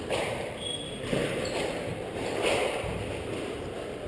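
Squash rally: the ball is struck by rackets and hits the court walls, several sharp cracks about a second apart, each echoing in the enclosed court.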